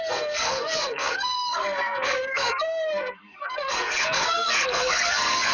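Several huskies howling together, their wavering calls overlapping at different pitches, with a brief break a little past halfway.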